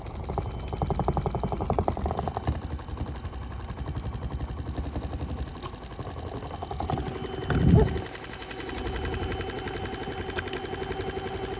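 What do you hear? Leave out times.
Small motor of a modified toy Miele W1 washing machine driving its drum through an extremely unbalanced spin, with a rapid, even knocking as the off-balance tub shakes on its suspension.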